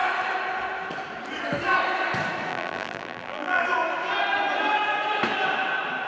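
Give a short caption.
Futsal ball being kicked and bouncing on the hard floor of a large, echoing sports hall, with players shouting and calling to each other throughout.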